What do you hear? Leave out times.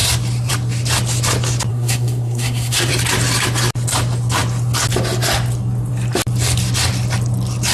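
Kitchen knife slicing through napa cabbage kimchi on a wooden cutting board: runs of quick cuts, each stroke crunching through the leaves and knocking on the board, with short pauses between runs.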